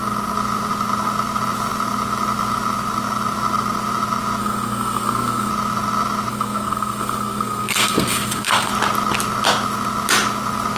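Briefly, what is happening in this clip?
Plastic Blu-ray case and discs being handled.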